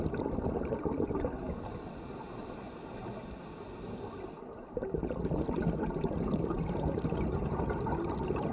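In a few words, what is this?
water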